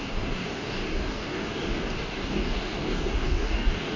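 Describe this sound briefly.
Steady rush of river rapids.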